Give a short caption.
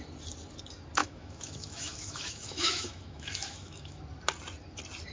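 Hand smearing and patting wet mud plaster onto a clay cooking stove: soft wet dabs and scattered small clicks over a low steady hum.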